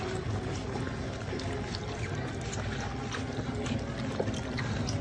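A litter of puppies lapping and slurping wet puppy gruel from a shared bowl, a steady run of small wet smacks and clicks.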